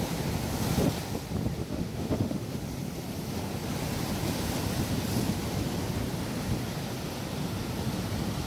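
Ocean surf breaking over a rocky shore, white water rushing and churning across the rocks, with brief louder splashes about a half and two seconds in.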